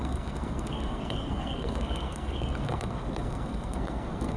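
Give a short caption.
Rain falling: a steady hiss of rain with drops tapping irregularly on the wooden playground tunnel.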